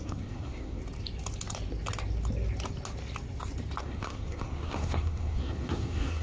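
Hedgehog chewing food from a bowl at close range: a run of faint, irregular sharp clicks and crunches that thins out after about six seconds.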